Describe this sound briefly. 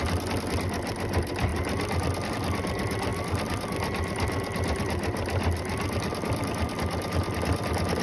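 Computerized embroidery machine stitching a design at speed.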